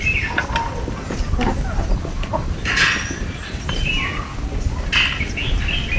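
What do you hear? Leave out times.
Chickens clucking and making short calls while feeding.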